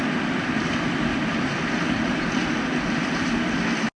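Steady rushing outdoor background noise at the riverbank, which cuts off abruptly about four seconds in.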